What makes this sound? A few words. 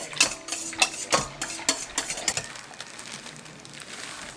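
whisk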